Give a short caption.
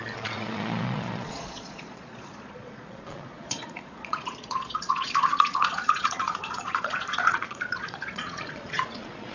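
Apple cider vinegar poured from a small bottle into a glass jar packed with sliced radishes, trickling and splashing.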